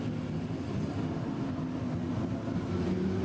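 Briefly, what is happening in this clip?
Classic V8 race cars driving past one after another, their engines running loud and revving up and easing off.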